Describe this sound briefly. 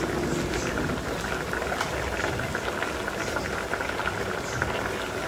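Pots bubbling on the stove: spaghetti boiling in a pot of water and an aubergine and tomato sauce simmering in broth in a pan, a steady bubbling with many small pops.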